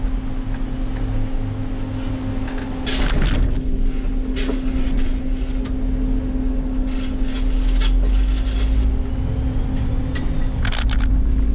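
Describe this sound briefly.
Irisbus Cityclass city bus with an Iveco Cursor natural-gas (CNG) engine, heard from the driver's seat while under way: a low engine drone with a steady whine over it. Scattered short rattles and knocks from the bus body.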